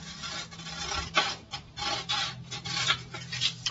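Scissors snipping through thin printer paper, a quick series of faint short cuts from about a second in.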